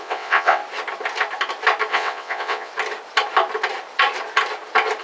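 Irregular light clicks and knocks, a few a second, from hands working on the metal parts of a 9-inch Mastercraft bandsaw at its lower door.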